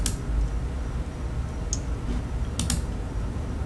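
Computer mouse clicks over near-silent room tone: two clicks, one at the start and one just before three seconds in, each a quick pair of ticks.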